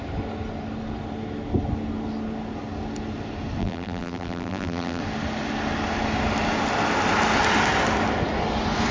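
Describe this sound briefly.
Van's RV kit plane's piston engine droning steadily as the plane descends on approach to land.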